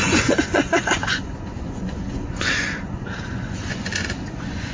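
A person's voice briefly in the first second or so, then low, steady background noise.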